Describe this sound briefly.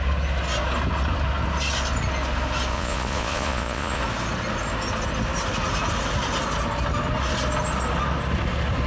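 Heavy diesel earthmoving machinery running steadily, with scattered sharp metallic clanks and knocks.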